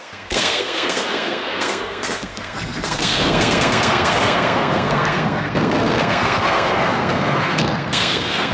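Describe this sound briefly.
Battle gunfire: dense, rapid machine-gun bursts and rifle shots, very loud.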